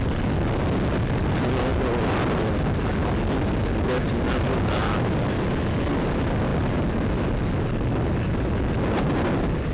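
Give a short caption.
Motorcycle riding at road speed: heavy wind buffeting the camera's microphone, with the bike's engine running steadily under it.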